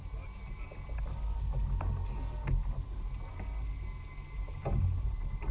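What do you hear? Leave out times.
Small outboard-powered fishing boat at sea: a steady low rumble with scattered knocks and clicks from the deck.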